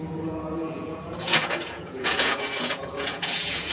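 Rustling and handling noises close to the microphone. They come in several short bursts from about one and a half seconds in, as a person moves up against the recording phone.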